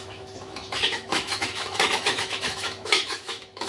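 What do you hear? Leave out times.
Kitchen clatter.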